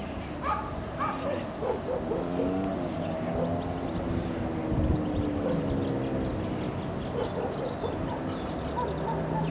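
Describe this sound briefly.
Small birds chirping and twittering throughout, over a low steady hum.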